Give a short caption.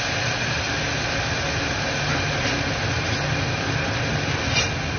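Tomato purée sizzling in hot oil with mustard seeds and curry leaves in an aluminium pot, a steady hiss that slowly eases off.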